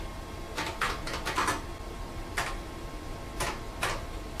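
Keystrokes on a Kaypro II's detachable keyboard as a command is typed: about nine separate key clicks, a quick cluster about a second in, then single presses, the loudest near the end.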